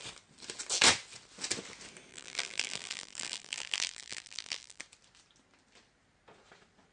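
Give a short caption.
Plastic bubble wrap crinkling and tearing as it is pulled off a boxed vinyl figure, in bursts.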